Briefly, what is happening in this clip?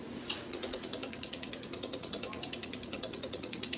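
Clicking of the switching relays in an Arduino-driven sequencer for a vintage Otis elevator floor indicator.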